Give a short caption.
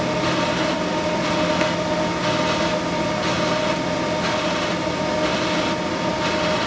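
Orbital TIG welding arc inside an enclosed weld head: a steady hiss and hum with whining tones, pulsing regularly.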